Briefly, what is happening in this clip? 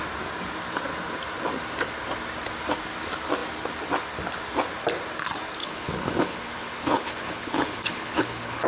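Close-up eating sounds of a person biting, chewing and crunching through fried catfish and raw vegetables. Short crunches and mouth clicks come through the whole stretch.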